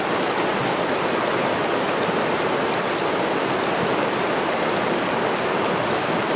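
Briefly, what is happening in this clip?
Steady rushing of a fast, rocky river running through whitewater riffles.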